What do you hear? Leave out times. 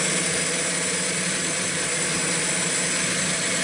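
X8 octocopter's electric motors and propellers running steadily in flight: a loud, even whir with several constant whining pitches, heard close from the camera carried on the copter.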